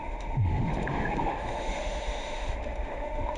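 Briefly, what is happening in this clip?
A scuba diver breathing through a regulator underwater.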